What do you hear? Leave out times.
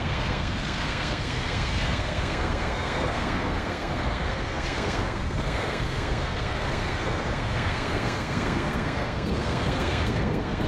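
Water rushing and splashing along the hull of a sailing ship moving fast through choppy sea, with strong wind buffeting the microphone. The sound is steady throughout.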